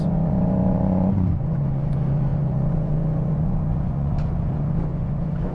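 Motorcycle engine running while riding, with a steady note whose pitch drops about one and a half seconds in, then holds lower, over low wind rumble.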